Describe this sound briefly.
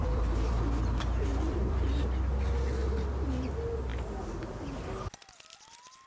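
Pigeon cooing in repeated low, wavering phrases over a low steady hum, with a few light clicks as sheet steel is handled.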